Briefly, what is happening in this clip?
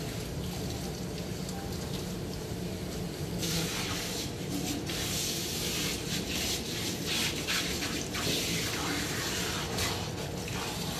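Water running from a hand shower and splashing in a stainless steel sink as a wet dog is rinsed.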